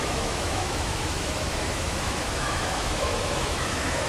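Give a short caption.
Steady rush of water echoing around an indoor pool hall, mixed with the splashing of a lap swimmer.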